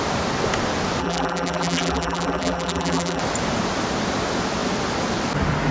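Steady rushing outdoor background noise with a few light clicks, the clearest about two seconds in. A low steady hum comes in near the end.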